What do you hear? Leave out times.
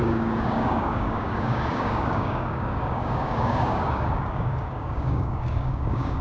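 Road and traffic noise.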